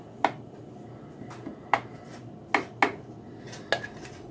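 A utensil clicking and tapping against the waffle maker's plates as batter is spread, about five sharp clicks spaced irregularly.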